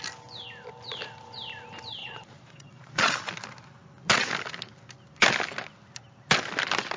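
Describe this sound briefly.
A metal bar striking and breaking the plastic housing and motor of a Holmes 16-inch Breeze Blaster table fan.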